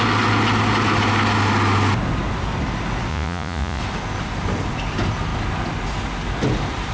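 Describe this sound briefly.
Heavy diesel earthmoving machinery working.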